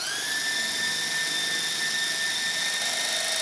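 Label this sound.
bag stitching machine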